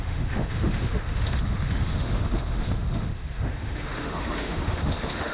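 Wind buffeting the camera microphone on a fast mountain-bike descent down a dirt trail, with the bike rattling and knocking over the rough ground and scattered light high clicks.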